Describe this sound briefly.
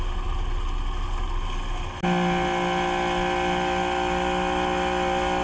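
Yamaha 70 hp outboard motor running under way, with water rushing from the wake.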